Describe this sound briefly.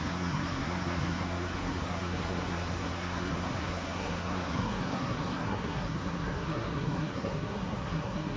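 Case crawler bulldozer's diesel engine running steadily under load as the dozer works the dirt trail.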